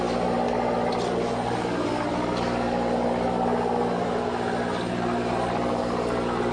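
A fishing boat's engine running at a steady hum, with a few faint clicks over it.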